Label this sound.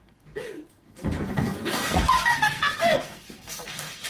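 laughter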